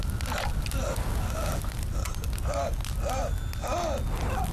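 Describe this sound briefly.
Fire crackling over a steady low rumble.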